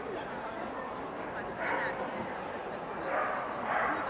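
A dog barking and yipping over steady crowd chatter, with bursts about halfway through and again near the end.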